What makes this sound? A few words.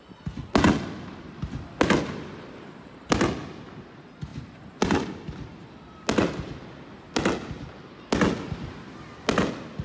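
fireworks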